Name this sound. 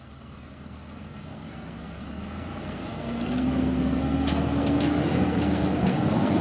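truck engine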